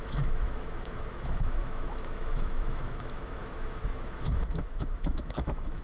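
Slime being handled and squeezed in the hands, giving irregular sticky clicks and pops, with a quick run of louder clicks a little past three and a half seconds in.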